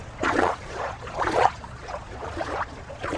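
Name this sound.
water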